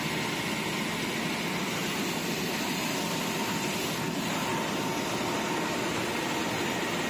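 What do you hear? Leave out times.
Automatic conveyor tunnel car wash machinery running: a loud, steady rush of machine and blower noise with a thin, steady whine.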